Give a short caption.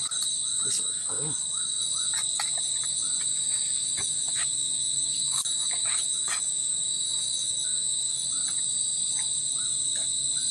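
Steady, high-pitched chorus of forest insects droning without a break, with a few sharp clicks scattered through it.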